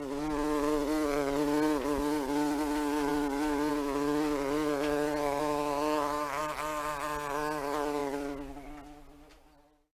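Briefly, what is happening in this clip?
Bumblebee buzzing.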